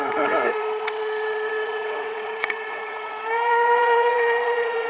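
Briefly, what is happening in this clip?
Hobbyking Sonic 64 RC jet's 64 mm electric ducted fan in flight: a steady high whine.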